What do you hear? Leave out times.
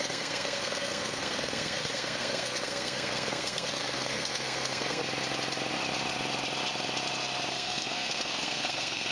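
Small engine of a ride-on model gasoline locomotive running steadily.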